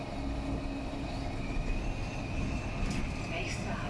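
Interior running sound of a Mercedes-Benz Citaro O530G articulated bus on the move: the OM457hLA straight-six diesel gives a steady low rumble, with a steady high whine over it.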